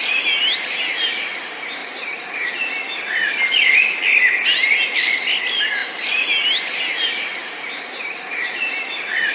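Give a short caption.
Many small songbirds chirping and calling over a steady background hiss.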